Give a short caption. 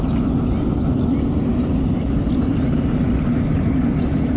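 Steady low outdoor rumble with faint, scattered waterbird calls.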